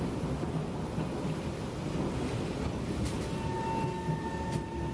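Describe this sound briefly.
Interior running noise of a Kawasaki/Kinki Sharyo C151 metro train: a steady rumble of wheels on rails.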